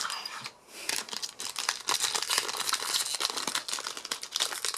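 Foil wrapper of a Magic: The Gathering collector booster pack crinkling and tearing as it is pried open by hand. The crackling picks up about a second in and keeps on densely; the wrapper is tough to tear.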